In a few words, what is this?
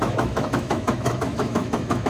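roller coaster lift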